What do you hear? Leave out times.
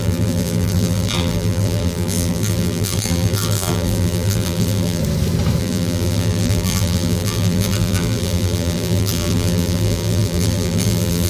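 Sliced onion, eggplant and zucchini frying on a steel teppanyaki griddle.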